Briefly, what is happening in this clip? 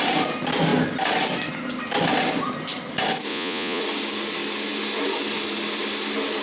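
A power press cutting flip-flop soles from a foam sheet, striking several times at uneven gaps.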